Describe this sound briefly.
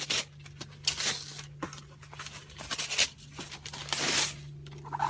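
Gift-wrapping paper being torn and crumpled off a long cardboard box, in many irregular short rips and rustles.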